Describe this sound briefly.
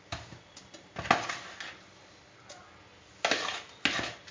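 A spoon scraping scoops of ice cream out of its container and knocking against a steel mixer jar: a run of irregular scrapes and clinks.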